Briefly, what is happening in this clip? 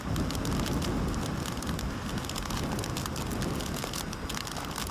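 Storm-force wind buffeting a waterproof camera housing, with many irregular taps of rain striking the housing.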